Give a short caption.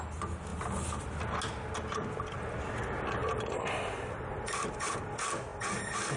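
Ratchet wrench with a 10 mm socket tightening hex bolts on a steel mounting bracket: rasping ratchet scraping.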